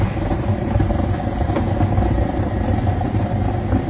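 Steady low rumble with a faint hiss from a gas stove burner heating a frying pan, with a few faint clicks.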